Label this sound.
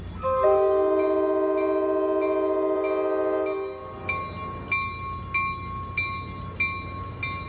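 train horn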